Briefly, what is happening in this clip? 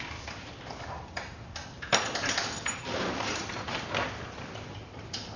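A large tarp curtain being pulled and shifted by hand.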